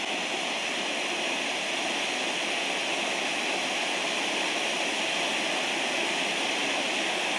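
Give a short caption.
Two TXF566 'Fountain Rain' gold firework fountains burning side by side, a steady hissing rush of sparks. It grows gradually louder as the fountains build up.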